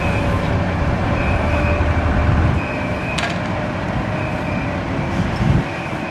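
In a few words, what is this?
engine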